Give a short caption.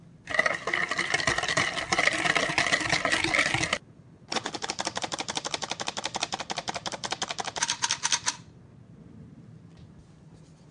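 Wire balloon whisk beating egg and sugar in a clear mixing bowl.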